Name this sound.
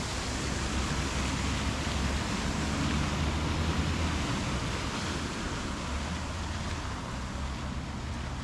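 car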